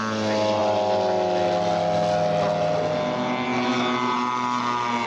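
Propeller engines of large radio-controlled WW2 warbird models flying low past, more than one aircraft at once: a steady engine drone of several tones, its pitch dropping as one passes in the first half-second.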